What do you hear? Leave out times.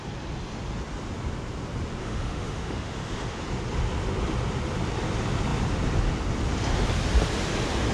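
Surf breaking and washing over black lava rocks, with wind buffeting the microphone.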